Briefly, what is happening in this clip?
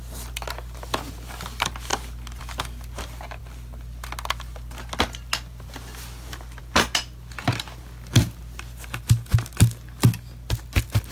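Upright vacuum cleaner's brushroll crunching debris out of carpet: a steady low motor hum under irregular sharp clicks and crackles.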